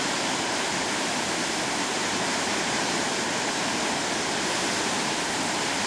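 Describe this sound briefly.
Pisew Falls, a wide waterfall on the Grass River carrying heavy white water, making a steady, unbroken rush.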